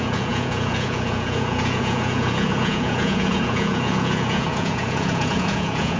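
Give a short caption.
Old Perkins diesel engine running just after a cold start.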